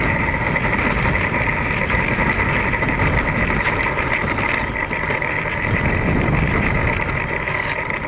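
ParkZone Stinson RC plane's electric motor and propeller whining steadily, heard close up from on board, over a rough rumble of its small wheels rolling on pavement as it taxis. The motor winds down over the last two seconds.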